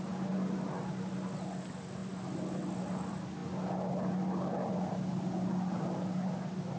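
Honeybees buzzing around thistle flowers: a steady low hum, with a rougher buzz that swells and fades every couple of seconds as bees move close to the flowers.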